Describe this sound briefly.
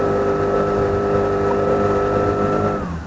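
Outboard motor pushing a long wooden boat upstream, running at a steady pitch.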